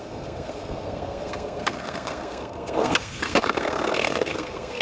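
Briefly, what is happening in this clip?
Skateboard wheels rolling over asphalt, broken by several sharp clacks of the board popping and landing.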